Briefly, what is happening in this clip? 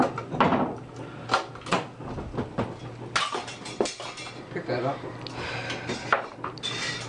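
Metal hand tools and a metal part clinking and clanking on a workbench while the part is taken apart with a screwdriver: many sharp, irregular clicks and knocks throughout.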